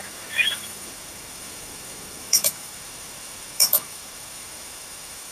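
Three faint computer mouse clicks, each a quick pair of ticks from the button going down and coming up, against near silence.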